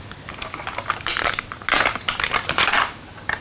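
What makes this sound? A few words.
paper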